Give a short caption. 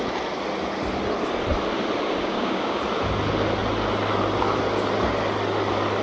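Water rushing steadily along a narrow stone-lined forest water channel.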